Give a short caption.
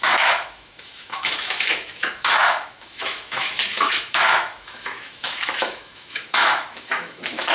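Wooden clothespins and picture cards being handled and dropped into a small plastic box on a table.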